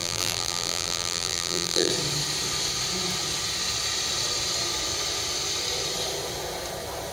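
Steady hiss, the background noise of a television's soundtrack picked up through a camera microphone, with two brief faint low sounds near the start and about two seconds in.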